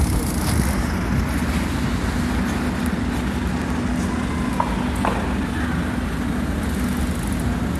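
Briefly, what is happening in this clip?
Steady city street traffic noise.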